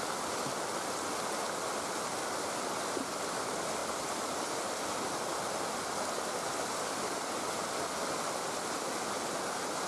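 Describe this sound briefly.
Steady rush of flowing river water.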